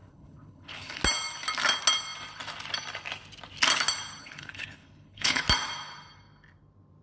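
Hard sea snail shells clattering and clinking against each other and against a plate as they are pushed about by hand, in three main bursts about a second and a half, three and a half and five seconds in, with a brief ringing after each.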